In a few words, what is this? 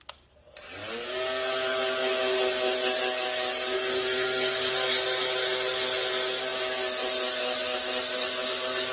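power tool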